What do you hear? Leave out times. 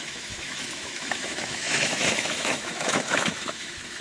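Water trickling.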